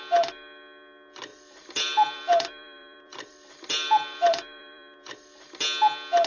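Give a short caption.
Cuckoo clock striking the hour.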